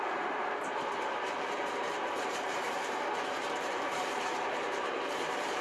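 RIDGID K-60 sectional sewer machine running steadily with 7/8-inch cable, a constant motor hum with a rattle from the spinning cable as it works to clear a clogged drain.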